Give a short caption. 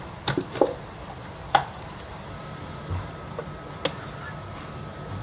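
Snap-on lid of a small plastic tub being pried off, with a quick series of sharp plastic clicks and snaps.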